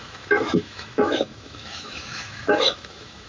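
Flat metal spatula scraping and tossing chunks of jackfruit around a metal kadai during stir-frying, a few sharp scrapes over a faint sizzle of the spiced masala.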